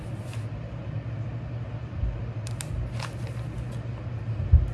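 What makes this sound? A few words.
room tone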